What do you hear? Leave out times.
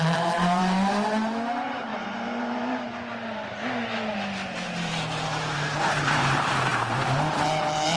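Rally cars at speed on a stage, engines revving hard, the pitch climbing and dropping with gear changes and lifts off the throttle.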